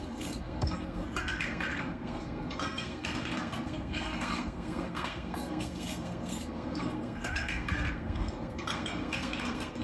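Eating at a meal: irregular light clinks and taps of utensils against plates and bowls, over a steady low hum.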